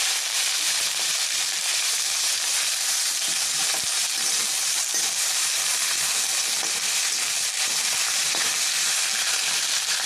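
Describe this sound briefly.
Sliced onions and potato wedges sizzling loudly and steadily in hot oil in a steel kadhai.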